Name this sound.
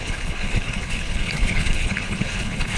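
wind noise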